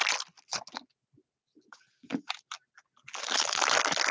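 Foil trading-card pack wrapper crinkling as it is pulled open by hand. There is a burst at the start, scattered small crackles, then a longer crinkling burst about three and a half seconds in.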